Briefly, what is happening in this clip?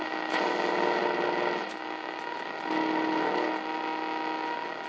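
Motorola-built R-390A tube communications receiver's speaker giving hiss and static while being tuned between stations.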